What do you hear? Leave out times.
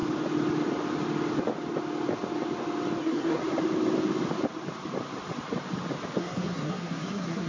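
Motorboat engine running steadily at towing speed, with water rushing in the churning wake and wind buffeting the microphone.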